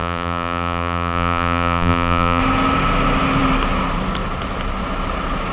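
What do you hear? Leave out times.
Fire trucks' diesel engines running as the engines move off.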